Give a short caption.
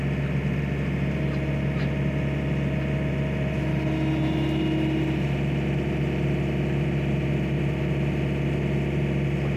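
Skid loader engine running steadily, with a whine that comes and goes as the hydraulic loader arms and pallet forks are worked.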